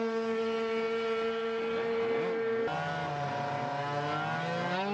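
Racing scooter engines revving while staged for a drag-race launch. At first one engine is held at a steady high pitch; about three seconds in the sound changes to engines wavering up and down in pitch, then climbing sharply near the end.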